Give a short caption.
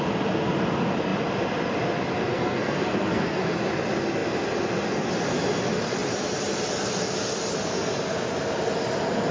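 Double-deck Stadler KISS electric multiple unit (Aeroexpress ESh2) approaching and running past.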